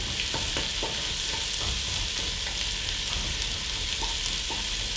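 Diced onion sizzling in hot bacon fat in an enamelled cast-iron pot, a steady hiss, while a wooden spoon stirs and scrapes through it a few times.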